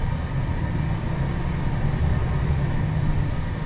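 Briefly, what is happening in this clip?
Inside a Wright Solar single-deck bus on a Scania chassis under way: a steady engine and road drone fills the cabin.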